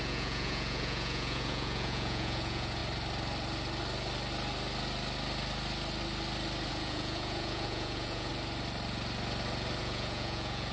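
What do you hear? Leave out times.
Small air-cooled diesel engine, converted to run on woodgas at high compression, running steadily under about 3 kW of load.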